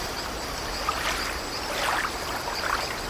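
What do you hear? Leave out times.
Small waves breaking and washing up a pebble beach: steady surf with frequent short splashes and gurgling as the water runs back over the stones.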